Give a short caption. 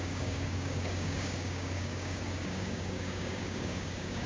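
Outboard motor on a small aluminium boat running steadily under way, its low hum mixed with the rush of the wash and wind on the microphone.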